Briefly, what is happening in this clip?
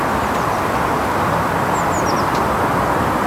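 Steady outdoor background noise, with faint, short, high bird chirps scattered throughout.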